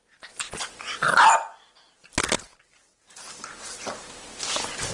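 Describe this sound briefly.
Bulldog puppy barking.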